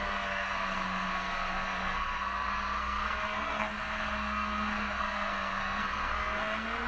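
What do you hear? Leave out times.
BMW S1000RR's inline-four engine running on track: revs sag at light throttle.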